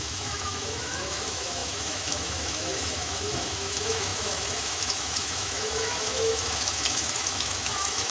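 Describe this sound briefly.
Flour-coated chicken wings deep-frying in hot oil in a wok: a steady sizzle with scattered small crackles, slowly getting louder as more pieces go into the oil.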